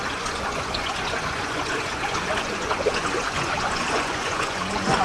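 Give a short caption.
Small river's water flowing steadily, an even rushing sound with no pauses.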